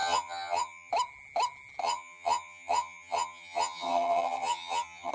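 White-breasted waterhen calls: a short falling note repeated a little over twice a second, broken twice near the end by a quick stuttering run of notes, over a steady high whine.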